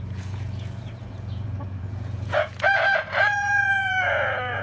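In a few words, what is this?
rooster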